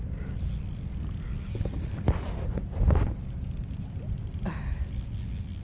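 Steady low wind rumble on the microphone, with a faint steady high whine and two short knocks, about two and three seconds in.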